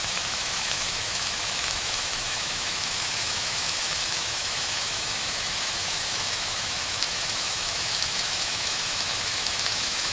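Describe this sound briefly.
Curry simmering and sizzling in a steel pan: a steady hiss that begins and ends abruptly.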